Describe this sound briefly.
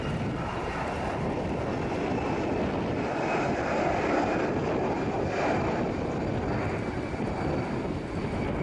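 Twin jet engines of an Airbus A320-family airliner at takeoff thrust.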